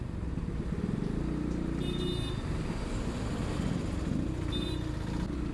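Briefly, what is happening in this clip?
Motorcycle with a very loud exhaust running at low speed in slow traffic, its pitch rising and falling as the throttle is worked.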